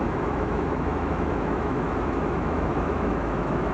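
Steady cabin noise of an Airbus A330-300 in cruise: an even, unbroken rush of airflow and engine noise, heavy in the low end, heard from inside the cabin.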